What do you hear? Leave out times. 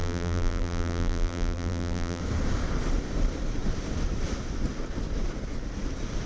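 Steady wind rush buffeting the microphone of a camera on a moving motorcycle, with the bike's running noise underneath.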